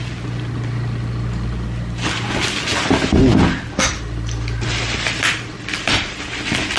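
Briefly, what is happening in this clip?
Packaging being handled and unwrapped: plastic and bubble wrap crinkling and rustling.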